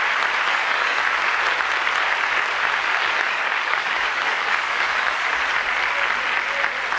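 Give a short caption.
Audience applauding after a classical guitar performance.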